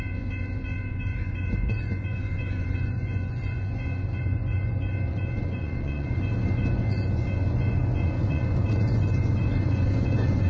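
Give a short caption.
Diesel locomotive hauling a CN coal train approaching.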